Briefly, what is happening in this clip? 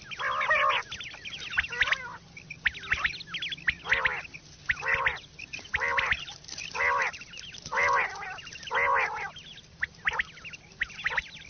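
Quail (batair) calling over and over: a long series of short, pitched calls, bunched in runs with brief gaps between.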